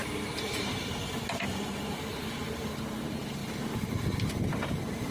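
Steady low engine hum aboard the boat, with a few sharp clicks about a second in and again near the end.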